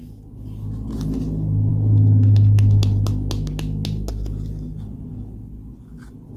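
Fingernails clicking and tapping on a small pink plastic toy tray as it is turned over in the hands, with a quick run of sharp clicks in the middle. Under them a low hum swells and fades.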